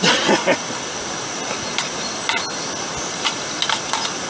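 A few sharp, separate metallic clicks as an AR-15 rifle in .50 Beowulf is handled before firing, after a brief pitched sound in the first second.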